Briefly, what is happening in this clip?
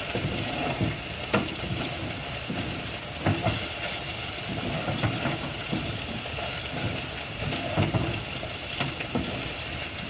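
Food frying faintly in a nonstick pot.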